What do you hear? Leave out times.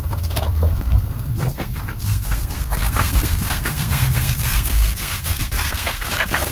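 Paint roller on an extension pole rolling a first coat of white paint across a ceiling: a continuous rubbing with many fine ticks.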